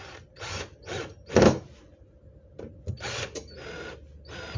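Cordless drill/driver running in about seven short bursts as it drives screws back into a molded-case circuit breaker's cover, the loudest burst about one and a half seconds in.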